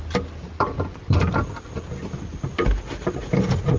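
Plastic power-cord plugs being pulled out of and pushed into wall outlets: a scattered series of sharp clicks and knocks, over a low steady hum.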